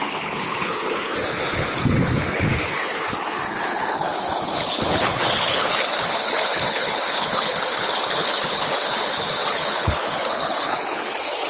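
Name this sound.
gushing water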